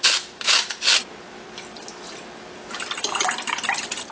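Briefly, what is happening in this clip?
Whisk beating eggs in a glass dish, the wires clinking against the glass. There is a run of about six sharp clinks.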